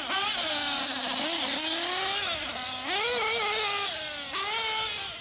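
Kyosho Inferno NEO ST 3.0 nitro RC truck's engine revving as it is driven, its pitch rising and falling again and again with the throttle. It grows fainter near the end.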